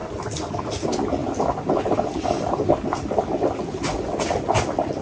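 Large aluminium pot of water at a hard boil, bubbling and crackling steadily, with scattered small clicks and cracks as roasted chestnut shells are peeled by hand.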